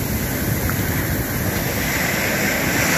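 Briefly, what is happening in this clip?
Sea surf.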